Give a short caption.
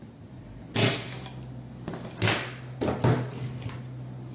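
Spring-loaded desoldering pump snapping as it fires to suck melted solder off the blender's circuit board.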